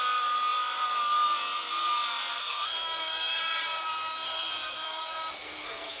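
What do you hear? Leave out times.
A few faint handling knocks.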